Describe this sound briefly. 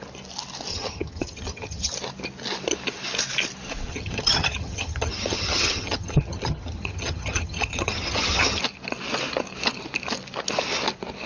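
Close-miked biting and chewing of a pan-fried sea-worm pancake (jeon), full of sharp little crunches and clicks from the mouth.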